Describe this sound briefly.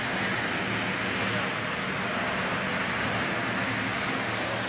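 PET bottle recycling line machinery running: a steady, loud mechanical noise with a low motor hum underneath.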